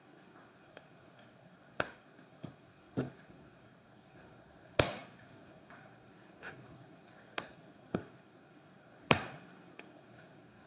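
Aari hook needle punching through stretched embroidery cloth, making sharp taps at irregular intervals, about eight in all, the loudest about five and a half and nearly nine and a half seconds in.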